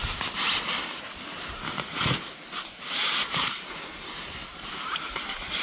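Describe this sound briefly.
Nylon sleeping bag rustling and swishing in irregular bursts as it is rolled tight and compressed by hand.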